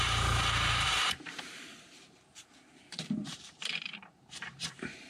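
Gravity-feed airbrush spraying paint: a steady hiss over a low hum that cuts off about a second in. After it, a few light clicks and knocks as the airbrush and lure holder are handled.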